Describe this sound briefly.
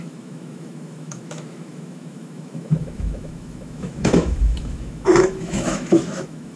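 Small objects being handled and set down on a desk: a few knocks and rustles.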